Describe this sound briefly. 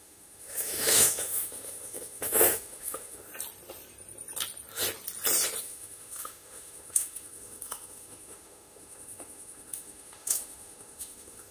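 Close-miked mukbang eating sounds: fingers squishing rice and chicken curry on a steel plate and mouth chewing, a string of soft wet clicks and smacks.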